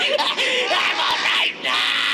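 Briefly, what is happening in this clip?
Shrill screaming and cackling laughter from several overlapping voices, loud and continuous with no clear words.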